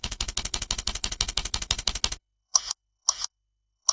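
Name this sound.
keyboard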